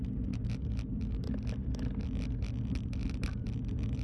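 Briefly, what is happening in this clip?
Steady, loud rumble and wind noise of riding along a bumpy dirt road, picked up by a camera on the moving bike, with small rattles and clicks from the rough surface.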